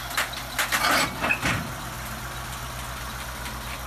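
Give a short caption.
1973 Mercedes-Benz 450SLC's V8 engine idling as the car is driven down off a car-hauler trailer.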